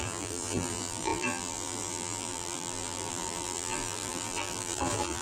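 Beef shank bones sizzling in hot oil with browned onions in a pressure cooker while being stirred. The spatula knocks and scrapes against the pot about six times. The bones are being seared until they change colour.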